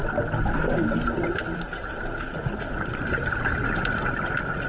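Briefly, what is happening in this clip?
Underwater ambience picked up through a camera housing: a steady hum and low rumbling.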